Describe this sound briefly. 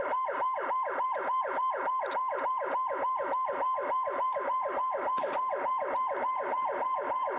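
Emergency siren in a fast yelp.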